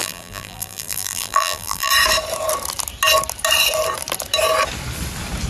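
A metal spoon clinking against a cooking pot while coconut-milk sauce is stirred and ladled: about six sharp clinks, each ringing briefly, over the first four or five seconds.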